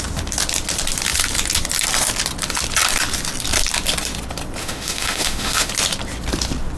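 A foil trading-card pack being torn open and its wrapper crinkled and pulled off the cards: a run of crackling rustles, loudest in the middle.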